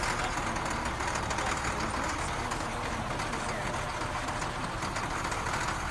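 Motor grader's diesel engine running steadily.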